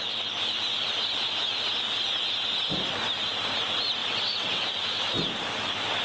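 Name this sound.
chicks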